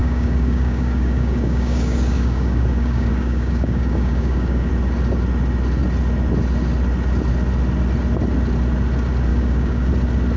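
Steady engine and road noise inside a moving vehicle's cabin: a continuous low drone with a steady hum over it. A brief rush of hiss comes about two seconds in.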